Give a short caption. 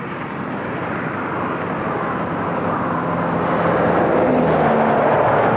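A motor vehicle passing on the road.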